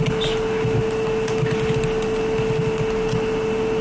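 Computer keyboard keys clicking in short, irregular runs as a command is typed, over a steady hum.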